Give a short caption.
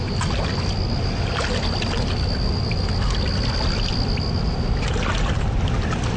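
Wading through a shallow river: water sloshing and splashing around the legs at each step, over the steady rush of flowing water.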